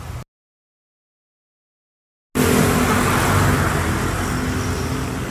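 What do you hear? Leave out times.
Road traffic: cars passing one after another, each a whoosh that swells and fades, over a steady low rumble.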